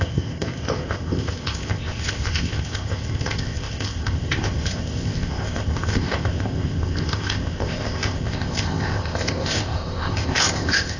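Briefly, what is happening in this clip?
Close-up eating sounds: a person chewing a mouthful of food, with many small wet clicks.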